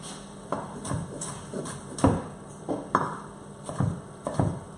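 Kitchen knife slicing a beef tomato on a wooden chopping board, the blade knocking on the board in irregular single strokes, roughly one every half second to second.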